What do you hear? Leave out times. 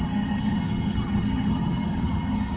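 Car engine and road noise heard from inside the cabin while driving, a steady low drone whose engine hum shifts pitch a few times. Four brief sharp sounds cut through it.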